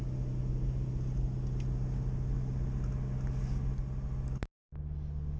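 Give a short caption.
UAZ-452 (Buhanka) van's engine droning steadily while driving, heard inside the cab.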